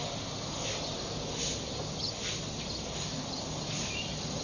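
Rural trackside ambience: a steady low hum, with a few short bird chirps scattered through it.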